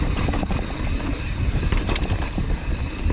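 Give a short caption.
Mountain bike clattering down a rough, rocky trail: a continuous rumble of tyres and wind buffeting the action camera's microphone, broken by many sharp knocks and rattles from the bike over rocks and roots.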